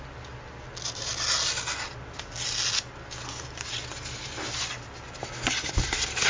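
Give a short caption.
A sheet of paper being sliced with a very sharp high-speed-steel knife and handled: a string of irregular rustles and cutting strokes with short pauses between them.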